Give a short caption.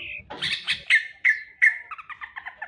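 Caged songbird singing: a few short whistled notes.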